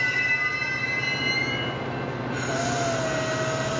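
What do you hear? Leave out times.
Metra bilevel commuter train braking into a station.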